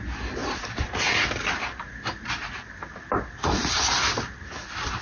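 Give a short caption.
Pages of a large, thick photobook being turned by hand: soft paper rustles with a few light taps and clicks as the pages fall.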